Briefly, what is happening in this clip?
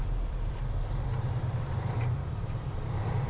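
Semi-truck engine and road noise heard from inside the cab while driving: a steady low drone.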